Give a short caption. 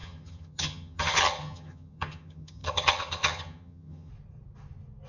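Kitchenware clatter and scraping as diced apples are tipped and scraped out of a glass mixing bowl into a bowl of batter.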